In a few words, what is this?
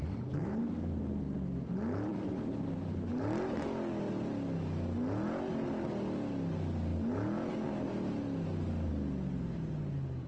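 engine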